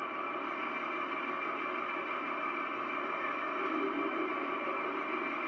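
RC Leopard 2A4 model tank's sound unit playing a steady engine-idle sound through its small built-in speaker while the turret traverses.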